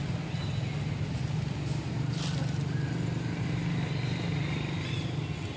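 A steady low hum, with one short rustling or crunching sound about two and a half seconds in.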